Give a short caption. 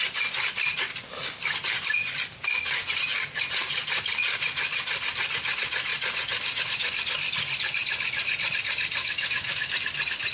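Hand-drill friction fire: a slender wooden spindle spun back and forth between the palms, its tip grinding in a wooden fireboard with a fast, steady rasping.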